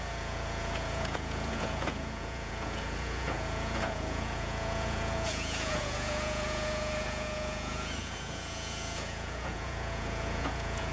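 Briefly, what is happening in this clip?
Cord King M1820 firewood processor running steadily. Several times its chainsaw bar cuts through a log with a hissing saw sound, and the splitter forces rounds through its six-way wedge with wood cracking and splintering.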